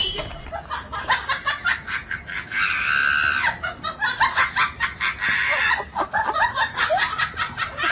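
People laughing in quick repeated bursts, with a high shriek about three seconds in and again around six seconds.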